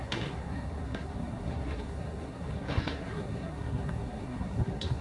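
Close-up eating sounds: chewing, with a few short, sharp crunches and clicks from crisp lettuce and rice handled by hand, over a steady low hum.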